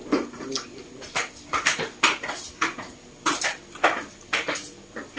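Close wet mouth sounds of eating milkfish by hand: an irregular run of sharp smacks and clicks as the fish is chewed and picked off the bones.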